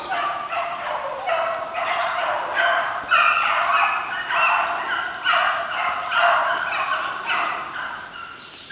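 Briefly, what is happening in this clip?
A pack of hounds in full cry on a hare's track, several voices baying and overlapping almost without a break.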